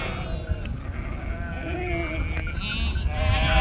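Several sheep bleating, faint overlapping calls with a quavering pitch, scattered throughout.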